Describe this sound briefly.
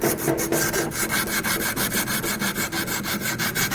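Strip of medium-grit abrasive cloth drawn rapidly back and forth around an aluminum coolant hose nipple on a Mercedes-Benz water pump housing, a fast, even run of scraping strokes. The abrasive is smoothing out corrosion pitting so the radiator hose will seal.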